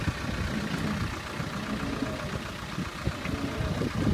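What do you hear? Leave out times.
Land Rover Defender 300Tdi four-cylinder turbodiesel running at low revs as the truck crawls down a rocky track, with irregular low thumps and knocks throughout.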